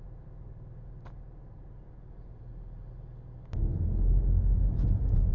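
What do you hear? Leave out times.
A car idles with a low, steady rumble.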